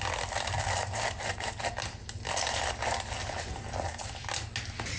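Lemon half twisted and pressed down on a plastic hand citrus juicer: faint, irregular scraping and rubbing with a few small clicks.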